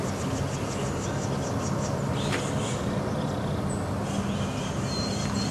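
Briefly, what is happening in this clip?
Woodland ambience with small birds calling.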